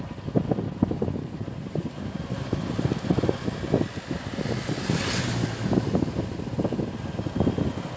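Wind buffeting the microphone of a moving two-wheeler over road noise. A little past halfway an oncoming car passes with a brief whoosh.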